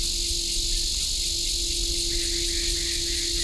Next to primary school, birds sound, take off, Cicada
Taoyuan City, Dayuan District, 23 July, ~18:00